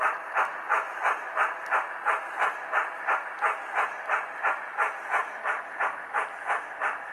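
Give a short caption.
Steam-locomotive exhaust chuffs played by a Hornby HM7000-21TXS sound decoder through the small speaker in a Hornby BR Standard Class 9F model.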